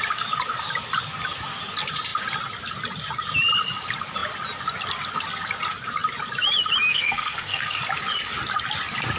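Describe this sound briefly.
Stream water trickling steadily. Short bird chirps, quick runs of high notes and brief falling whistles come and go on top of it.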